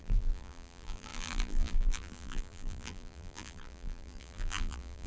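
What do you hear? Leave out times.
Scattered computer keyboard keystrokes and mouse clicks.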